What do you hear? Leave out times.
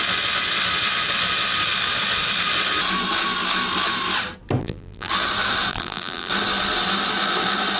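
Small LEGO electric motor whirring as it drives the Technic gear train that turns a wire-bending head, with a regular pulsing from the meshing gears.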